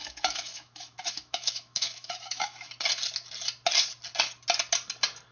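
A metal fork scraping and clinking against a small foil-lined metal baking pan as food is scraped out, in a quick, irregular run of strokes that stops about a second before the end.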